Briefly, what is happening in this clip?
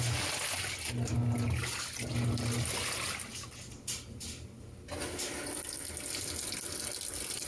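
Panasonic 16 kg top-load washing machine agitating: the motor hums in short on-off strokes as the water and clothes slosh.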